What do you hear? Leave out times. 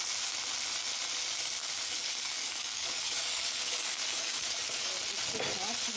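Pre-boiled chicken leg quarters sizzling in hot oil in a nonstick frying pan as they brown.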